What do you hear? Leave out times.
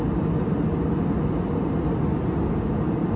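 Steady cabin noise inside an airborne Airbus A320neo: a low, even rumble of engines and airflow heard from a window seat.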